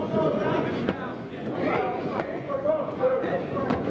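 Four sharp slaps of boxing gloves landing punches at close range, about a second apart, under shouting voices from the ringside crowd.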